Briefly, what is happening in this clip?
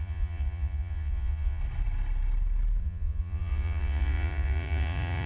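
Motorcycle engine running on the move, its revs rising and falling a few times through the bends, under a heavy rumble of wind on the bike-mounted microphone.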